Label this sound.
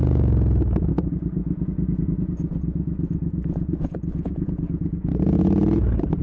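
motorcycle engine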